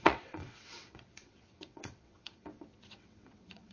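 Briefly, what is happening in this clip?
Small clicks and taps of hands handling a racing quadcopter frame and pushing a USB cable into its flight controller.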